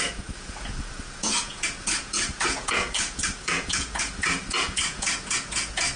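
Metal fork beating batter in a ceramic bowl. After a short pause about a second in, the fork clicks against the bowl in a quick, even rhythm of about four strokes a second.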